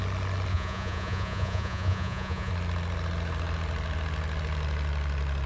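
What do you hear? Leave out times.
Farm tractor engine idling steadily while hitched to the pulling sled before a pull.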